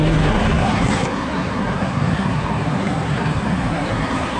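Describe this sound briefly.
Scania Citywide 12LF city buses driving past one after another: the diesel engine runs over tyre and traffic noise.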